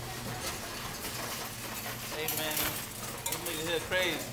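Pennies clinking and rattling, with a few sharp metallic clicks in the second half and indistinct voices in the background.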